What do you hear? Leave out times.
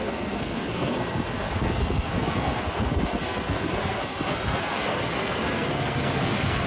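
Wind buffeting the microphone and the rush of sea water from a motor yacht running at speed, its bow throwing spray and a wake.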